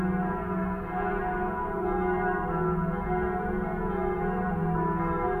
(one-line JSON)
{"title": "Tura St, Jerusalem, Israel - Cave at Bloomfield park", "date": "2019-12-01 09:00:00", "description": "Cave at Bloomfield park\nChurch bells", "latitude": "31.77", "longitude": "35.22", "altitude": "769", "timezone": "Asia/Jerusalem"}